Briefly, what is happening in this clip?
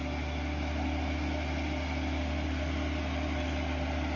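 Hino 500 dump truck's diesel engine labouring at low, steady revs as the truck struggles up a steep climb. It grows slowly louder as the truck draws close and passes.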